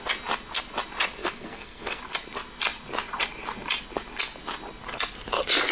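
Close-miked chewing of soft braised meat: irregular wet mouth clicks and smacks, two or three a second.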